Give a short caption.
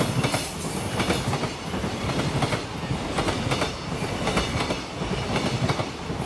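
A freight train hauled by an EF210 electric locomotive passes close by, its container flat wagons clattering over the rail joints in a steady rhythm.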